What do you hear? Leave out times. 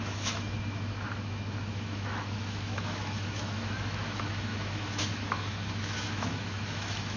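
Steady supermarket background: a constant low hum under a haze of noise, with a few scattered clicks and knocks.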